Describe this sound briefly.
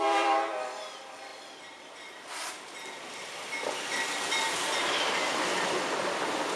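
CSX freight train of two diesel locomotives pulling 85 cars passing close.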